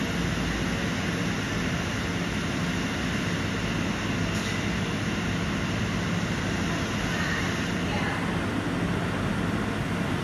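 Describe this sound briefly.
Steady running noise heard inside a Taipei Metro Wenhu line rubber-tyred automated train as it travels along the elevated guideway: an even rumble with a low hum.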